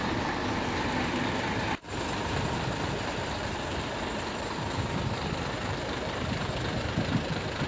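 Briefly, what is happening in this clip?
Heavy diesel truck engine idling steadily.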